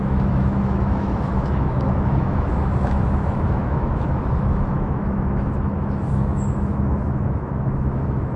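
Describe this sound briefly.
Outdoor ambience.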